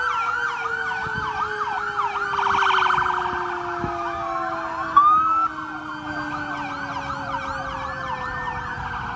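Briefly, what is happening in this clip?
Several emergency-vehicle sirens sounding at once, their slow wails and fast yelps overlapping.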